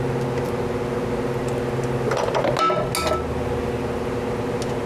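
Hand tools clinking against metal several times in quick succession, about two to three seconds in: a wrench and screwdriver working the valve lash adjusters on a golf cart engine's rocker arms. A steady hum runs underneath.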